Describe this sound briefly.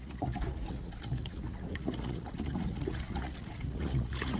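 Wind buffeting the microphone and choppy sea water lapping against a small wooden outrigger boat's hull, with scattered knocks.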